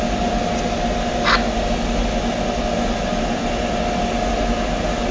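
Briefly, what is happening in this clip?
Steady motor hum in a machine shop.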